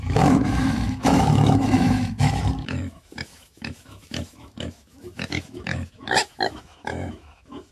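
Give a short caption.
An animal's calls.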